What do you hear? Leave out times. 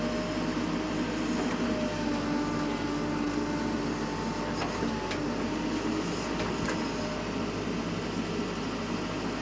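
Mahindra EarthMaster backhoe loader's diesel engine running under working load, with crowd voices.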